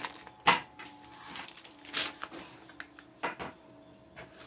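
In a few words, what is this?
plastic packaging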